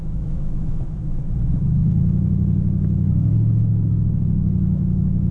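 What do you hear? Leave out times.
Road noise inside a moving vehicle's cabin on a highway: low, steady engine and tyre noise.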